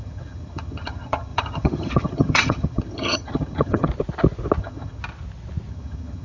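Claw hammer knocking and prying at a DirecTV satellite receiver's broken casing, an irregular string of clicks, cracks and knocks with a few sharper hits about two and a half, three and a half and four and a half seconds in.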